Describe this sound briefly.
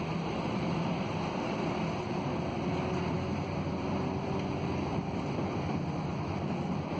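Cabin noise of a Scania K280UB city bus on the move: its DC09 five-cylinder diesel running steadily with tyre and road noise, heard from inside the passenger cabin.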